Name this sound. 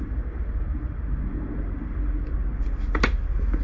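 rumble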